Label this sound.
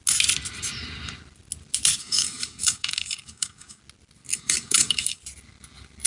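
puzzle pieces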